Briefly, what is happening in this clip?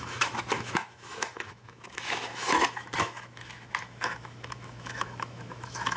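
Hands handling a mini quadcopter and its clear plastic packaging.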